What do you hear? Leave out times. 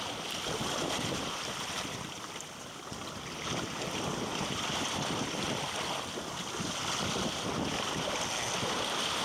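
Water rushing and splashing against the hull of a Windrider 16 trimaran under sail, with wind buffeting the microphone in uneven surges.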